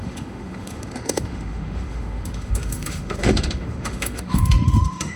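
Walking into a shop while filming on a phone: footsteps and handling rumble, with metallic jingling a few times. A door opens with a thump about four and a half seconds in, and a short steady beep, like an entry chime, sounds just before the end.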